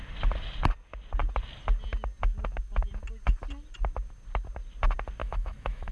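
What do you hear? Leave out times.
Horse's hoofbeats at a canter on sand arena footing, an irregular run of thuds and knocks, over a steady low rumble of wind and jolting on a rider-worn action camera.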